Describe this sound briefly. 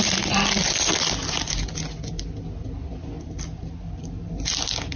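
A plastic wrapper of a pack of cotton buds being torn open and crinkled by hand.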